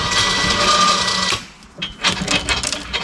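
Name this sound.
log arch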